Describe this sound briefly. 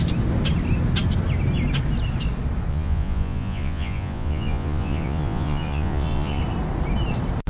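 Outdoor ambience: birds chirping over a steady low rumble.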